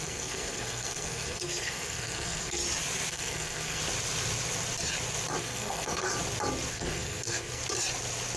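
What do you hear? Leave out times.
Chopped tomatoes, onions and garlic sizzling in oil in a wok, with a spatula stirring and scraping against the pan. The spatula gives sharp clicks and knocks now and then.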